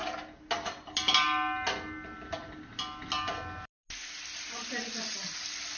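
Metal slotted spatula scraping and clanking against an aluminium pot as sliced onions are stirred in ghee, with ringing tones from the metal in the middle strokes. About three and a half seconds in, this breaks off and a steady hiss of the onions sizzling in hot ghee follows.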